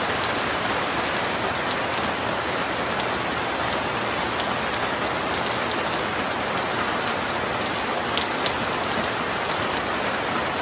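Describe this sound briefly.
Steady heavy rain falling, an even dense hiss with scattered sharp ticks of individual drops and no thunder.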